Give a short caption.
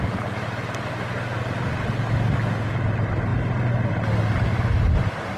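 Steady rush of splashing water from a floating pond aerator.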